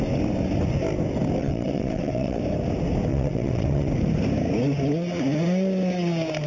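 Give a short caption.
Dirt bike engine running under load, heard from the bike itself.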